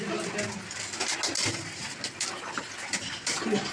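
A few sharp knocks and clicks, a cluster about one and a half seconds in and another near the end, from PVC drain pipe and broken brick being handled on a rubble floor.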